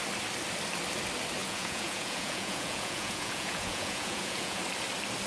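Small travertine waterfall with a low flow of water, its falling water making a steady rushing splash.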